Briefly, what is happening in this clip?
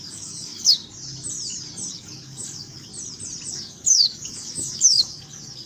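White-eyes twittering densely and without pause, a flock sound.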